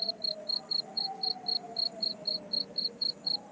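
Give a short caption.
Crickets chirping in rhythmic pulsed trills.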